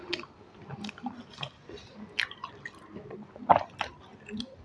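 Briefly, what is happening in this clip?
Close-miked eating: chewing of puri with kheer, with irregular sharp clicks and crackles from the mouth and from fried puri being torn apart by hand.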